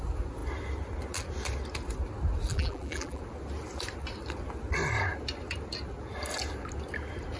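Metal clinks and clicks of a body-grip trap and its chain being handled at the water's edge, with one sharp click about three and a half seconds in and a brief louder sound about a second later, over a low steady rumble.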